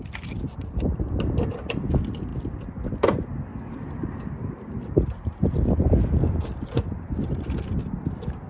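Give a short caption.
Car keys jangling on a key ring and clicking as a key is worked in and turned in the chrome driver's door lock cylinder of a 1970 Ford Mustang. The lock locks but will not unlock.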